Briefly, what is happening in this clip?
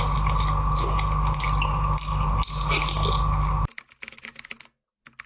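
Close-miked mukbang eating: a man chewing and smacking on sticky, gelatinous oxtail in peanut sauce, many quick wet mouth clicks over a steady low hum.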